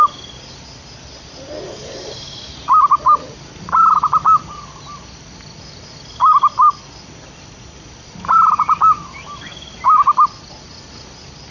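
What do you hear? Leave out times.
Zebra dove cooing.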